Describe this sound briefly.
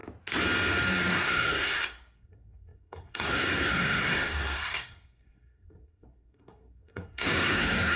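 DeWalt Xtreme cordless drill with a 5/64 bit drilling pilot holes through a steel spring hinge's screw holes. It runs in short spurts.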